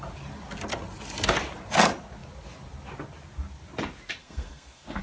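A door being unlatched and opened: a few separate clicks and knocks, the loudest about two seconds in, over a faint low hum.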